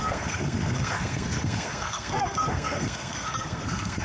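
A pair of bullocks pulling a loaded cart through a flooded paddy field: hooves and cart wheels splashing and sloshing through water and mud, with scattered knocks. A short, sharp call sounds about halfway through and is the loudest moment.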